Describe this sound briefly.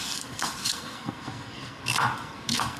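Kitchen knife cutting a red onion into chunks on a wooden chopping board.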